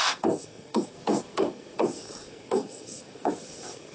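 A stylus tapping and scraping on a tablet screen while writing a word by hand: a series of about eight short, light knocks at uneven intervals, with a brief scrape at the start.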